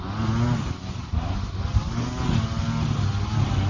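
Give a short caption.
An engine running, with a steady low hum and a pitch that rises and falls again and again.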